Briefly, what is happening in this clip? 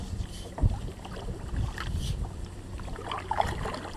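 Kayak paddles dipping and pulling through the water: soft, faint splashing and dripping from the blades, with a couple of short sharp knocks.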